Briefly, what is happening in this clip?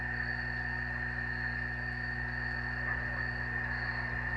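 A steady insect chorus.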